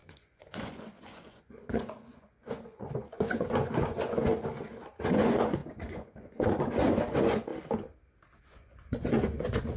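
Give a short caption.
Sticky tape being peeled and torn off a small cardboard box, and the box handled and rubbed, in irregular bursts of scraping and rustling.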